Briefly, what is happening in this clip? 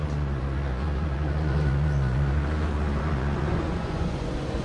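Road traffic at a city intersection.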